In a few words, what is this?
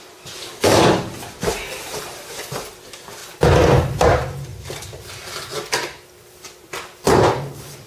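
skateboard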